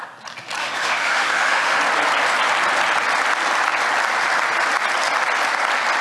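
Audience applauding: a few scattered claps at first, building within about a second into steady applause.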